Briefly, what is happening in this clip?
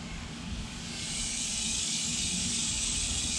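Outdoor ambience.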